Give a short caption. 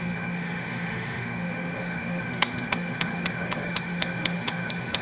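Steady electrical hum, made of several constant tones.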